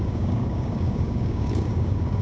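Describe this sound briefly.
A pack of motorcycles, cruisers among them, idling together at a crawl: a loud, steady low engine rumble with no revving.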